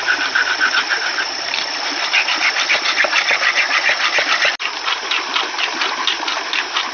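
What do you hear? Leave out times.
A stone being ground against a wet river boulder in quick, rhythmic back-and-forth strokes, a steady scraping while a stone spear point is sharpened. Stream water runs under it.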